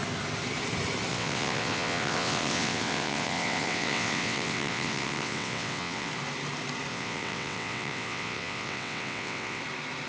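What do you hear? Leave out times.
Steady motor-vehicle noise, like nearby road traffic, with a low hum.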